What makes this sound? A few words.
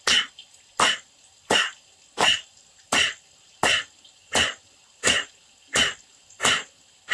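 hand clap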